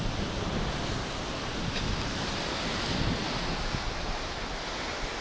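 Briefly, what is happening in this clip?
Sea surf breaking and washing against a rocky shore, a continuous rushing wash, with wind buffeting the microphone as a heavy rumble underneath.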